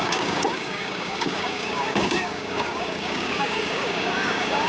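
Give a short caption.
A hydraulic rescue tool and its power unit running with a steady hum while cutting into a car body, with several sharp cracks and snaps of metal and glass giving way, over crowd chatter.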